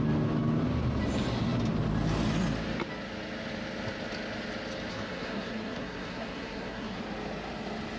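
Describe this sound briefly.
Car engine and road noise heard from inside the cabin while driving.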